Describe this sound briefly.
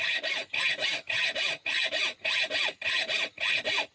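Hand hacksaw cutting a metal pipe clamped in a bench vise: quick, even back-and-forth strokes of the blade biting the metal.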